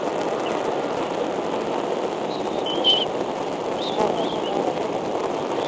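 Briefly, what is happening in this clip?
A steady outdoor hiss from the nest-cam microphone, with a few short, high bird chirps.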